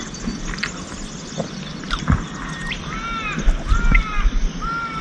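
A bird calling: a run of drawn-out, downward-arching calls in the second half, the last held longest. A light click about a second in.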